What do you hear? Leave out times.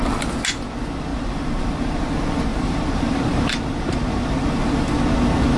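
A steady droning noise with a low hum, broken by three brief clicks.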